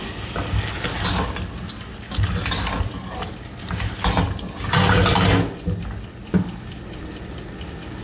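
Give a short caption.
Marinated chicken pieces frying in butter in a pan, sizzling, while a spoon stirs and scrapes the pan in uneven bursts.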